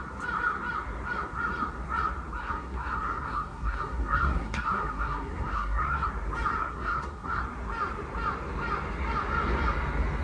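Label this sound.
bird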